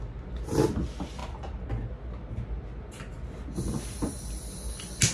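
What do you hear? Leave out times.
A few knocks and clatters as cups and tools are set down.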